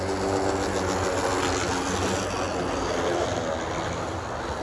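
HO-scale model WAP-4 electric locomotive running past, its motor humming and its wheels rumbling on the rails; the hum is strongest in the first two or three seconds as the locomotive goes by, then fades, leaving a steady rolling rumble as the coaches pass.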